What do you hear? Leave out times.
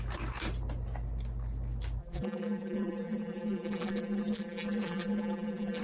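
Diana 48 .177 side-lever spring-piston air rifle: a quick run of clicks as the side lever is cocked.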